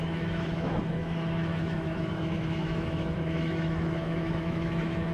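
Snowmobile engine running at a steady cruising speed, its pitch holding constant.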